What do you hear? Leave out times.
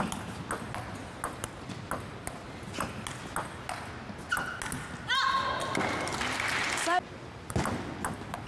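Table tennis rallies: the plastic ball clicks sharply and irregularly off bats and table.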